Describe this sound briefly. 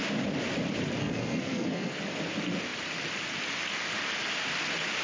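Heavy rain falling in a steady hiss during a storm.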